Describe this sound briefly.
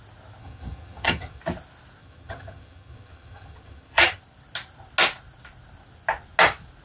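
A stamping platform and rubber stamps being handled and set down on a craft table: scattered light taps and knocks.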